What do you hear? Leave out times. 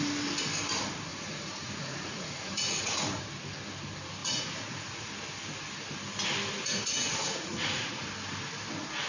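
Steel cooking utensils clinking against steel pots and bowls, about ten sharp ringing clinks at uneven intervals, over a steady hiss of cooking on the stove.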